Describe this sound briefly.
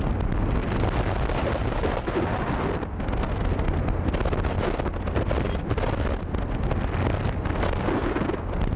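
Heavy wind buffeting the microphone on a moving motorcycle, steady and loud, with the bike's engine running underneath.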